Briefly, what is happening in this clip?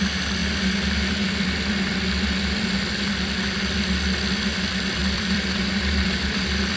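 Vittorazi Moster 185 single-cylinder two-stroke paramotor engine and propeller running at a steady cruise throttle in flight, an even, unbroken drone.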